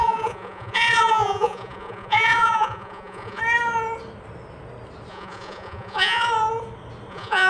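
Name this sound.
cat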